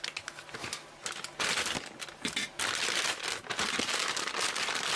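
Plastic packaging bags crinkling and rustling on and off as they are handled and pulled out of a cardboard box.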